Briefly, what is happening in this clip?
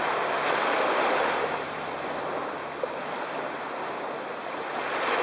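Small waves washing up onto a sandy beach.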